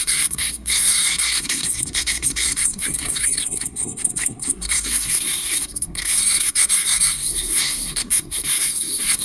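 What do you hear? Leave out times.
Powered ultrasonic dental scaler scraping tartar off a dog's teeth.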